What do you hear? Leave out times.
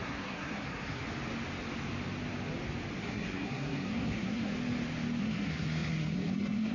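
Water jets of the Bellagio fountains shooting up and spraying into the lake.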